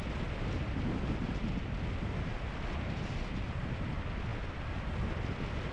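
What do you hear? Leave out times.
Steady wind buffeting a GoPro action camera's microphone as a bicycle coasts fast downhill, a loud, even rushing with no break.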